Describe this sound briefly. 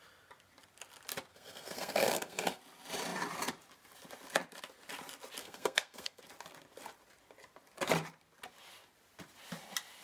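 Box cutter slitting the packing tape on a cardboard shipping box: irregular scraping and tearing of tape and cardboard, with a few sharp knocks.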